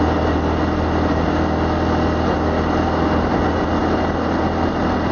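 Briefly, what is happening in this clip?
Honda Cross Cub CC110's small single-cylinder four-stroke engine running steadily at cruising speed, heard from the saddle through binaural microphones, over a steady rush of wind and road noise.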